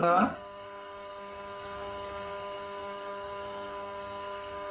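A faint, steady electrical hum made of several even pitched tones, left alone after a man's voice stops about half a second in.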